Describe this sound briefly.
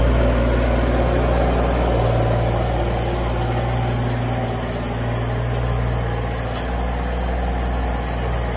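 Compact Massey Ferguson tractor engine running steadily while it pulls a chisel plow through the frozen coop floor, its pitch shifting slightly as it works.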